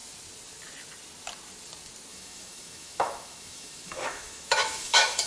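Sautéed mushrooms sizzling faintly in a wok just after the heat is turned off, with a light knock about three seconds in; near the end a utensil starts stirring and scraping the mushrooms around the wok in quick strokes.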